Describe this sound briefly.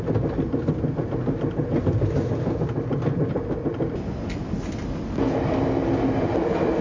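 Passenger train running noise heard inside a sleeper car: a steady low rumble with occasional sharp clicks from the wheels and car.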